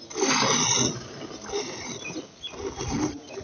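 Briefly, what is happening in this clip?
Hand-milking: jets of milk squirting from the teats into a steel pail of frothy milk, each squeeze giving a short hiss.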